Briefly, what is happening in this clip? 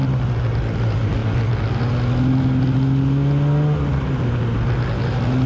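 Arctic Cat snowmobile engine running while the sled rides along the trail, its pitch falling as the throttle is eased off and rising again as it is opened.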